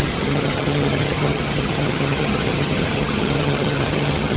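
Steady rushing noise of running stream water, with wind buffeting the microphone as an uneven low rumble.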